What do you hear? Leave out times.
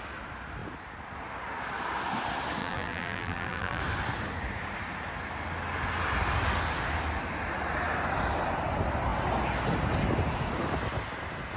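Busy road traffic: cars, vans and buses passing close by in a steady stream, the noise swelling as each heavier vehicle goes past.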